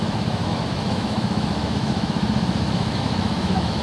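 City street traffic: a steady low rumble of vehicle engines, with buses and cars idling at the intersection.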